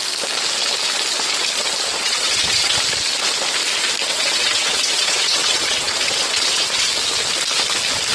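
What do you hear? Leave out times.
Water pouring from a split-bamboo spout onto a person's head and shoulders and spattering on the body and the ground: a steady hiss full of small splashes.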